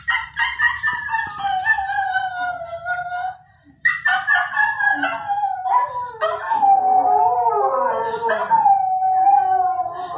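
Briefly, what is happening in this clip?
Dogs howling in long, drawn-out notes that slide slowly down in pitch, with short breaks between them.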